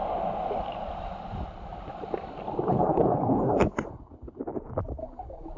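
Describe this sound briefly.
Muffled water sloshing and gurgling, heard through an action camera underwater in shallow sea.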